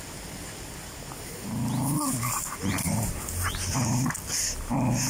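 Two dogs play-fighting, growling in short low bursts about once a second, starting about two seconds in: rough-and-tumble play, not a real fight.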